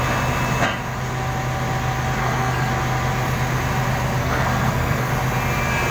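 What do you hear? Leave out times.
Komatsu PC400 excavator's diesel engine running steadily under hydraulic load while its thrown steel track is worked back toward the front idler.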